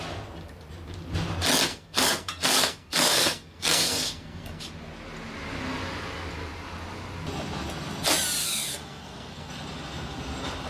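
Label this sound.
tool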